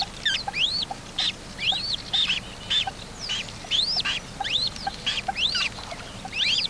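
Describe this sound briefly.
Eurasian coot chicks peeping.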